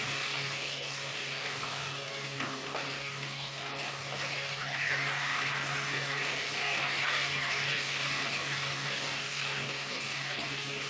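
Hot oil sizzling steadily in a steel kadhai around pieces of marinated chicken that are still shallow-frying, with a few light clicks of a metal spatula against the pan.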